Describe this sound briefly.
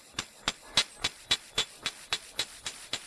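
Small hammer tapping a thin brass pin into the socket of a steel pharsa (axe) head.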